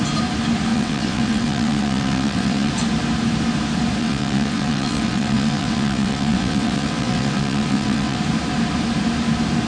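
Laboratory fume hood exhaust fan running: a steady drone with a constant low hum.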